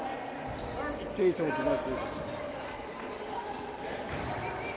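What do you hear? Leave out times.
A basketball being dribbled on a hardwood gym floor, with short high sneaker squeaks as players run. Everything echoes in a large gym.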